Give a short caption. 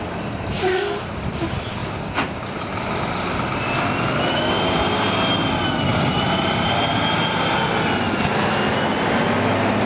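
Tractor-trailer truck running as it approaches and drives over a railroad grade crossing.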